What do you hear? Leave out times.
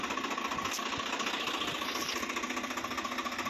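Swaraj tractor's diesel engine idling steadily.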